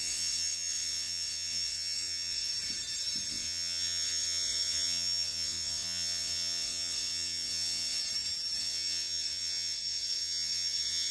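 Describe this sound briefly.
Covered hopper cars of a slow freight train rolling past with brake shoes dragging on the wheels, making a steady chorus of high-pitched squeals; the uploader takes this for the train's brakes left applied.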